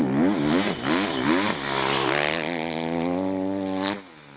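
Dirt bike engine revving. Its pitch rises and falls with quick throttle blips for the first couple of seconds, then holds a steadier high rev and cuts off suddenly about four seconds in.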